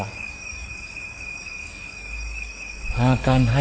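A cricket's steady, unbroken high-pitched trill runs through a pause in a man's slow speech, over a low background rumble.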